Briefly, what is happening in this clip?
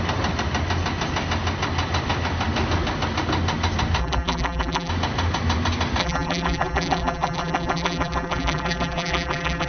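Diesel engine of a tracked excavator running steadily under load while digging, a deep drone with a fast even pulse.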